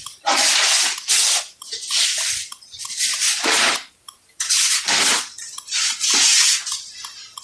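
A series of short rustling and scraping sounds, about one or two a second, from someone handling objects.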